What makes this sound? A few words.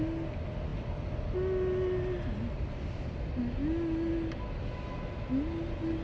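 humming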